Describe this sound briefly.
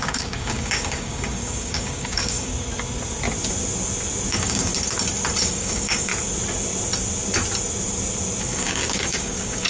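K'NEX ball machine running: plastic balls and plastic track, lift and gear parts clicking and clattering in irregular bursts.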